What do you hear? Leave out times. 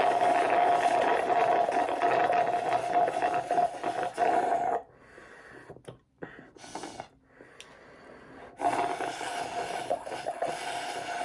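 A person slurping strawberry milkshake straight from the cup in three long, loud draws, with quieter breaths between them.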